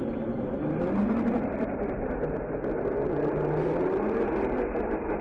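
Kyosho Fazer Chevelle electric RC car driving across concrete: a steady running and whirring sound from the motor and drivetrain, its pitch rising and falling with the throttle.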